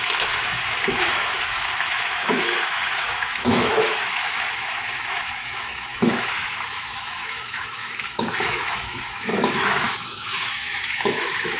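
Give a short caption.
Pork adobo sizzling as it fries in a wok, with a slotted metal spatula scraping and knocking against the pan as it is stirred.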